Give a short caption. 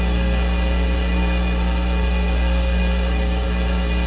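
Steady electrical mains hum with a dense stack of overtones, interference picked up in the recording, with a few faint clicks along the way.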